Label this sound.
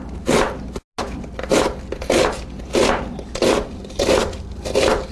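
knife chopping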